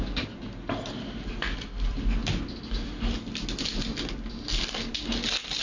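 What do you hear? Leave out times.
Trading cards and a foil pack wrapper being handled: light clicks and taps of card stock.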